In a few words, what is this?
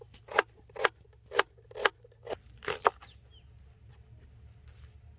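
knife chopping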